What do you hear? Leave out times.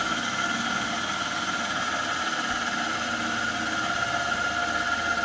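Blacksmith's forge running steadily: a constant mechanical hum with a held whine and hiss.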